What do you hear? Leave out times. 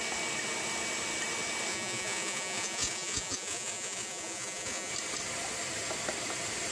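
Electric stand mixer running steadily at high speed, its wire whisk beating egg yolks while hot soft-ball sugar syrup is poured in.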